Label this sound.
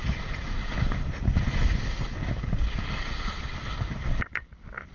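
skis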